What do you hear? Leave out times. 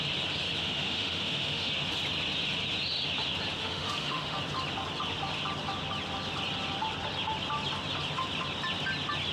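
Thousands of young broiler chicks peeping all at once in a poultry shed, a dense, unbroken high-pitched chorus, over a steady low hum.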